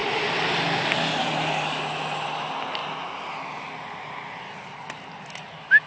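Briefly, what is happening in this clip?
A motor vehicle passing by.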